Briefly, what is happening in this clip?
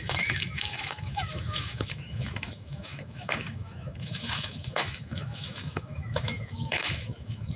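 Small wood fire crackling and popping under maize cobs roasting on skewers: irregular sharp pops.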